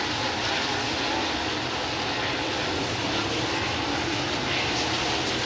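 A field of dirt late model race cars running at speed around a dirt oval. Their big V8 engines make a loud, steady, continuous engine noise.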